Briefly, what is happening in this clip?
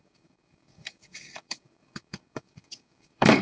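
Scattered light clicks and taps of hands handling cards.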